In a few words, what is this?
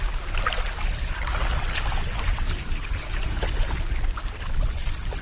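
water splashing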